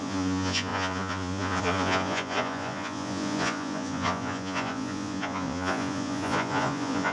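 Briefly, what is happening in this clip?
Komatsu PC200 LC hydraulic excavator's diesel engine running steadily under working load while it digs.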